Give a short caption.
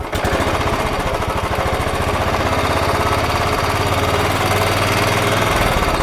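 Royal Enfield Bullet 350 ES single-cylinder engine running through its stock silencer, just started.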